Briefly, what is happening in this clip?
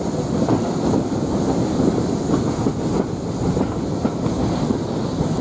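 Steam-hauled passenger train behind Bulleid West Country class locomotive 34028 Eddystone, running along the line and heard from a carriage window just behind the engine.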